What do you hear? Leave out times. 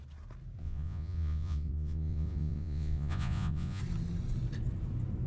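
Pickup truck on the move, heard inside the cab.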